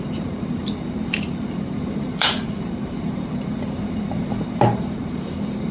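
AirPods Pro 2nd-generation charging case lid snapping shut with one sharp click about two and a half seconds in, after a few faint handling ticks. A second, softer click with a dull knock follows about two seconds later, over a steady low hum.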